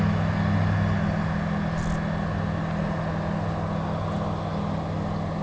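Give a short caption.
Small propeller plane's engine droning steadily at climb power, slowly fading as the plane climbs away after takeoff.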